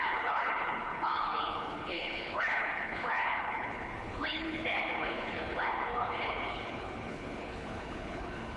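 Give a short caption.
Indistinct voices echoing on a subway station platform over a steady background din of the station.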